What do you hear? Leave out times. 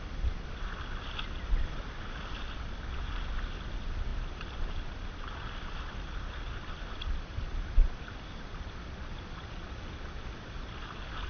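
Shallow river water flowing and sloshing around a wading angler, with a low wind rumble on the action camera's microphone.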